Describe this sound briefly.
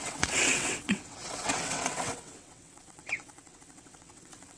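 Two-day-old ducklings peeping: short, high, falling peeps, a few at a time.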